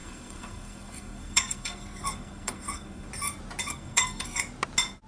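Metal spoon clinking and scraping against a ceramic bowl, a quick irregular run of sharp ringing clinks, as the last of the beaten egg is scraped out into the pan. Before the clinks there is a faint hiss.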